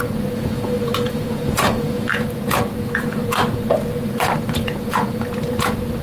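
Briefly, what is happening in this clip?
Blue homemade toothpaste-and-Vaseline slime being pressed and poked by fingers on a tabletop.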